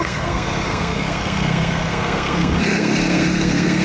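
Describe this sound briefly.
Small motorcycle engine running while riding over a bumpy dirt track.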